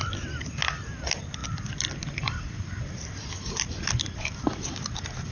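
Wet clicking and smacking as a toothbrush scrubs a Rottweiler's teeth and the dog licks at the paste. Two sharper clicks come about a second in, and a short rasp near the end.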